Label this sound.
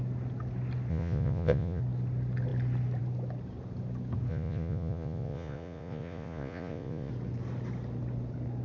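kayak paddle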